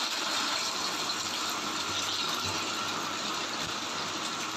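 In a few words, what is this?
frying fish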